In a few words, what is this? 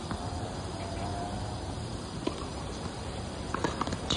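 tennis ball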